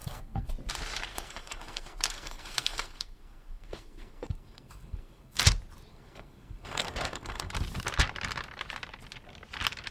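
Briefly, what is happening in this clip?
Hands working dough in a glass bowl.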